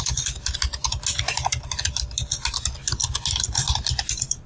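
Typing on a computer keyboard: a quick, uneven run of keystrokes that stops near the end.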